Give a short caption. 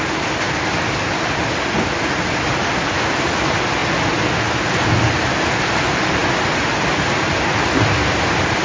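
Heavy rain falling, a steady even hiss with no breaks.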